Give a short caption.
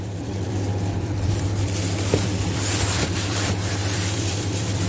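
A steady low machine hum.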